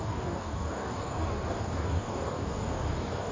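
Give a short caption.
Steady outdoor ambience: a low wind rumble on the microphone under a continuous high-pitched drone of insects such as crickets.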